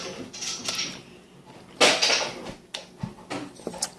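Plastic candy wrapper crinkling as it is handled, in a few short bursts, the loudest about two seconds in, with a few small clicks after.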